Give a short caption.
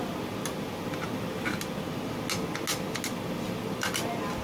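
Scattered small clicks and taps of a precision screwdriver and tiny screws against a metal hard-drive bracket and a 2.5-inch SSD as the screws are driven in finger tight.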